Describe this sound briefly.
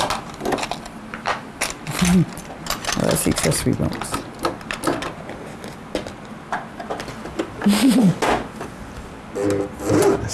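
Irregular clicks, knocks and fabric rustling as hands work the fabric and controls of a Britannia CS4000+ coverstitch machine. The machine is not stitching: its safety catch stops it from sewing while a cover is open.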